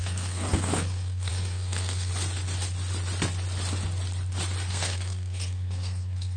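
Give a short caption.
Clear plastic packaging bag crinkling and rustling in irregular crackles as hands pull it open and slide out a stuffed nylon sack, over a steady low hum.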